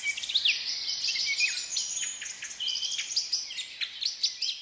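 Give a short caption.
Many birds chirping and singing together in a dense chorus of short calls.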